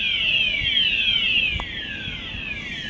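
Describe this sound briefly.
Building fire alarm sounder of a department store's fire alarm system, still sounding after a fire inside.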